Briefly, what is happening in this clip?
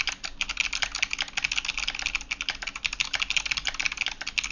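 Fast, continuous typing on a Razer BlackWidow Tournament Edition mechanical keyboard fitted with Kailh Box Navy clicky switches, a dense stream of sharp key clicks.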